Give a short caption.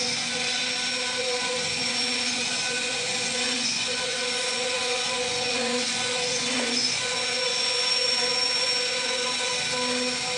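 CNC router spindle running with a steady high whine as its bit carves a wooden relief panel. The whine swells a little now and then as the cutting load changes.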